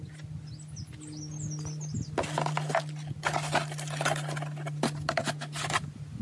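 A hand rummaging among straps stowed in a plywood door pocket: rustling with a few sharp knocks and clicks, from about two and a half seconds in to near the end. A steady low hum sits underneath, and birds chirp faintly early on.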